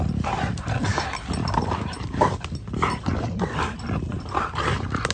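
Large dogs growling and scuffling as they tug and chew at a stick, in uneven, rough bursts.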